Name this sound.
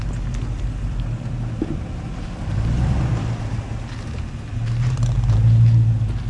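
truck engine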